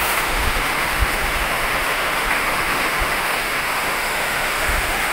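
Shallow, rocky stream flowing, a steady faint rush of water.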